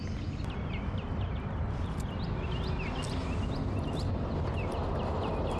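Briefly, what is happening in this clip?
Small birds chirping.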